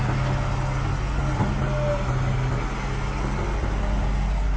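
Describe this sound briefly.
Caterpillar hydraulic excavator's diesel engine running steadily as the machine digs and swings its bucket of earth.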